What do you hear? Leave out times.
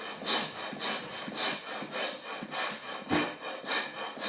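Hand balloon pump worked in quick back-and-forth strokes, a repeated rasping hiss of air, inflating a balloon.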